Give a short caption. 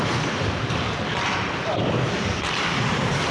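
Ice hockey play in an indoor rink: skate blades scraping the ice, a handful of sharp knocks from sticks and puck, and players' voices, all echoing in the arena.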